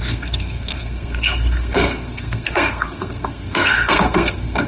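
Metal spoons and forks clinking and tapping against bowls as two people eat: a scattering of about half a dozen sharp, irregular clicks.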